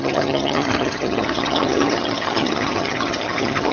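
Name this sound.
running water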